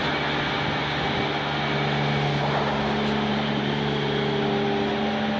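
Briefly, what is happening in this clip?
A solid surface vacuum thermoforming machine running steadily, a hum with a few steady tones over a noisy whir, as its vacuum draws the heated sheet down over the mould.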